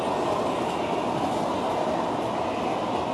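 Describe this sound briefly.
Steady railway station noise heard from the cab of an electric train standing at the platform: an even rumble and hiss that holds level throughout.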